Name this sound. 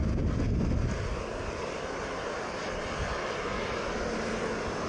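heat gun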